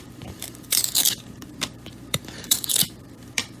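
Trading cards being handled and slid against one another in the hand: a string of short flicks and swishes of cardstock, the longest about a second in and just before three seconds.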